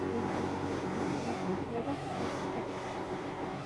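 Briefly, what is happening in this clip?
Small boat under way: the outboard motor runs with a steady low hum under loud wind noise on the microphone and the wash of water past the hull.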